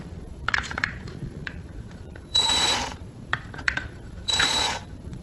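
Cordless drill spinning a distributor shaft in two short runs of about half a second each, with a steady high-pitched motor whine. The shaft is turned so the points open and close for a dwell reading. A few light handling clicks come before the runs.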